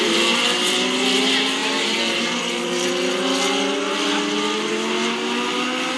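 Several Legends race cars' Yamaha motorcycle engines running together at speed on track. Their overlapping notes at different pitches slowly rise as the cars accelerate.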